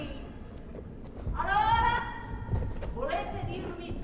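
A voice on stage calling out without clear words: one long drawn-out cry about halfway through, then a shorter one near the end.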